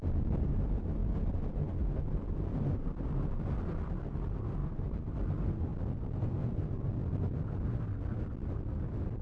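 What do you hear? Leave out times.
A loud, steady rumbling roar, like heavy wind or a distant engine, laid over the pictures as a soundtrack. It starts suddenly just before and holds without a break.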